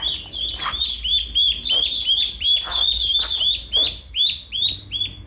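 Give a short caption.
Ducklings peeping continuously.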